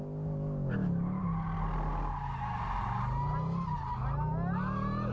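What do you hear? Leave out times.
Chevrolet Camaro convertible's engine revving up and down through a drift.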